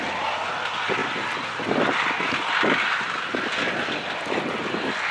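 A mega mud truck's engine running hard as the truck drives over snowy mounds: a steady engine drone with a few short pops mixed in.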